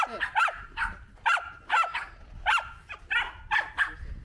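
A dog barking: about ten short, high-pitched barks in quick succession.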